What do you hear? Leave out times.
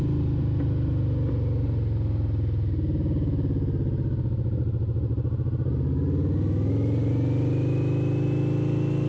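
1986 Yamaha VMAX 1200's V4 engine running under way. Its pitch climbs and drops back again and again as the bike accelerates and eases off.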